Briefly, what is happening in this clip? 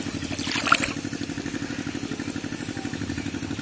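Shallow paddy water splashing and sloshing in several short bursts as a person wades and handles the traps, over a steady low motor-like hum.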